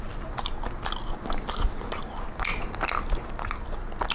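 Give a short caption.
Close-miked biting and chewing of a chocolate-glazed Krispy Kreme doughnut, with many small, sharp mouth clicks scattered irregularly throughout.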